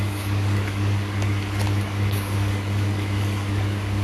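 A steady low hum, with a few faint clicks and rustles of a small cardboard product box being handled and opened.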